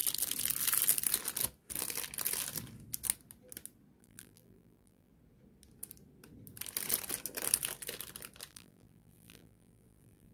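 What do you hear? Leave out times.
Thin clear plastic sleeves crinkling and tearing as makeup brushes are unwrapped by gloved hands, in several separate bursts with pauses between.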